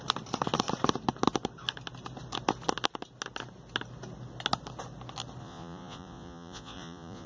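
Irregular small clicks and crackles of handling on a workbench, densest in the first five seconds and thinning out later, over a steady low hum.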